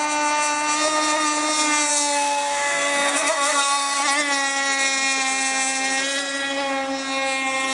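Radio-controlled AC Razor racing boat's QD25 engine running flat out: a steady, high-pitched buzzing drone that holds nearly one pitch, wavering briefly about three and a half seconds in.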